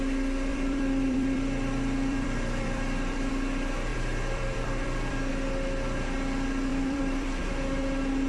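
Tanker ship's engine-room machinery running: a loud, steady drone with one strong hum and fainter tones above it that fade in and out a little.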